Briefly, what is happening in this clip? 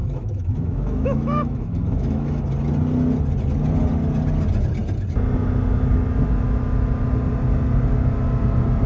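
Prerunner truck's engine running while driving at speed, heard from inside the cab over road and wind noise.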